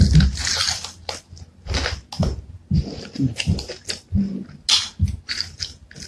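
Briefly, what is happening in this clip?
Close-miked chewing and biting into fried Wingstop chicken wings: irregular crunches and wet chewing.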